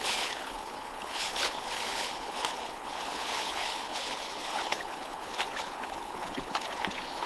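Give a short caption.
Climbing line being pulled up through a tight tree crotch, the rope scraping and clicking against the bark in a run of short irregular jerks. The rasp tells of a tight crotch gripping the line.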